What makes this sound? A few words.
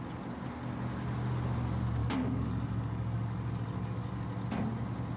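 dump truck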